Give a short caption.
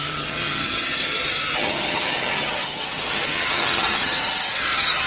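Angle grinder cutting through a London taxi's sheet-metal bodywork.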